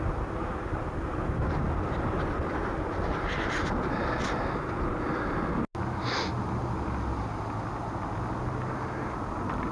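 Wind rumbling on the microphone of a camera riding on a moving bicycle, with a few short hisses over it. The sound cuts out for an instant about five and a half seconds in.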